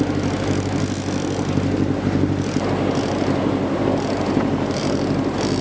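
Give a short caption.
Fishing boat's engine running steadily under way, with the rush of the churning wake behind the stern.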